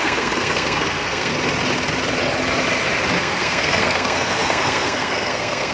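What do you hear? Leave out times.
Tracked rice combine harvester running while it harvests: a steady, dense mechanical din from its engine and cutting and threshing machinery, with an even hum underneath.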